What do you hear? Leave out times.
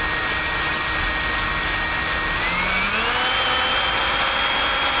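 Cordless drill driving a screw-type honey pump, its motor whining. The whine rises as the drill spins up, holds steady.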